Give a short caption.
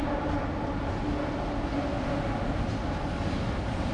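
Container freight train's wagons rolling past on the rails.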